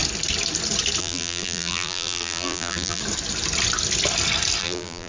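Tap running as hands are washed under it, the water splashing unevenly; the tap is shut off about four and a half seconds in.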